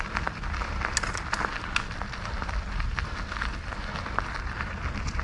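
Mountain bike riding over a dirt trail: tyres crunching over the ground, with frequent sharp clicks and rattles from the bike, the sharpest around one and a half seconds in. A steady low wind rumble sits on the camera's microphone.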